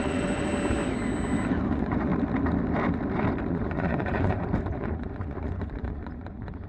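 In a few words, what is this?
ducted fan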